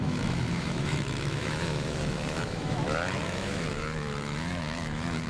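Several motocross dirt-bike engines revving at once, their pitches rising and falling as the bikes accelerate and back off around the track.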